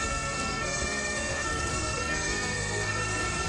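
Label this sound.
siren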